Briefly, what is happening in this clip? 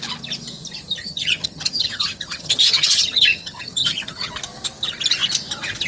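A flock of budgerigars chirping and chattering, with several louder bursts of calls.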